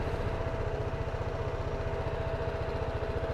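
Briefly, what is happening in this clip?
BMW G310GS's single-cylinder engine running steadily as the motorcycle is ridden, its rapid even firing pulses heard with a thin steady whine above them.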